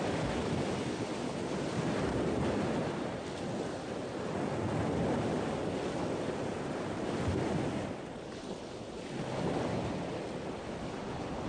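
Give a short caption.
Small ocean waves washing in over sand and rocks.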